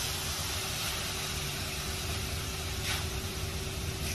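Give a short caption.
Concrete mixer truck's engine running with a steady low rumble and hum while wet concrete slides down the truck's chute.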